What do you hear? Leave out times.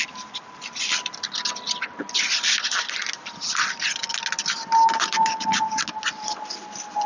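Paper crackling and rustling as a picture book's pages are handled and turned.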